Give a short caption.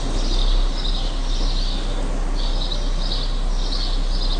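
Continuous high-pitched animal chirping in rapid, uneven pulses over a low electrical hum.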